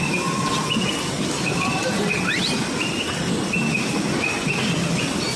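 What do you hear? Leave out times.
Birds chirping: a run of short, high, same-pitched chirps.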